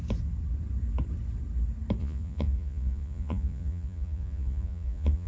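Half a dozen light, sharp taps at irregular intervals: a stylus tapping on a tablet's glass screen.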